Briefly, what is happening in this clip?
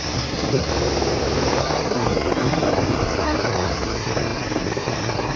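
Steady rushing roar of a mountain waterfall and white-water stream pouring over rocks in a gorge.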